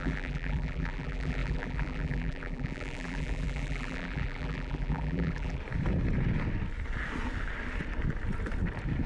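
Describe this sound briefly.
A Specialized Epic 8 Evo mountain bike rolling over a dirt desert trail, its tyres hissing on the dirt and the bike knocking and rattling over bumps, with wind buffeting the microphone.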